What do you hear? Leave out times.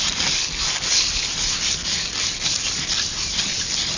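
Close, dense rustling and scraping, like something being rubbed and handled right next to the microphone.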